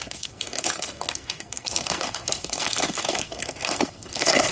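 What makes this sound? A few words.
plastic wrapper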